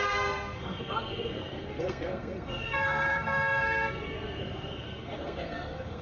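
Vehicle horns honking: a short honk at the start, then a longer honk about three seconds in, briefly broken in the middle, over steady background chatter.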